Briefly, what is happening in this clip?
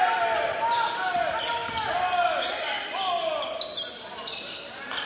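Live sound of a basketball game in a large gym: the ball bouncing on the hardwood floor, sneakers squeaking in short pitched chirps, and the voices of players and spectators echoing in the hall. The crowd noise swells several times.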